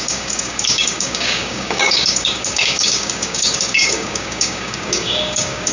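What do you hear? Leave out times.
Stuffed bitter gourds sizzling and crackling in hot oil in a metal wok as the fried pieces are lifted out, with a metal spatula clicking and scraping against the pan now and then.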